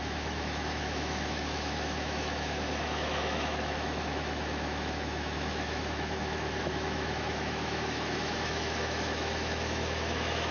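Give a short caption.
Harben sewer jetter truck running steadily.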